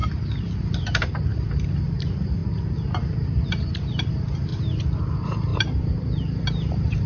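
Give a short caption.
Chopsticks and spoons clicking and tapping against ceramic bowls as people eat, with scattered short bird chirps and a steady low rumble underneath.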